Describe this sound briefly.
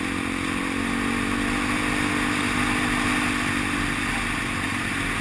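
Dual-sport motorcycle engine running steadily while riding, with wind rushing over the helmet-mounted microphone.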